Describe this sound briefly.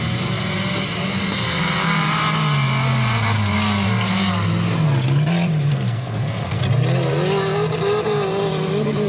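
Several stock-car engines racing on a dirt track, their pitch rising and falling again and again as the cars accelerate and lift off.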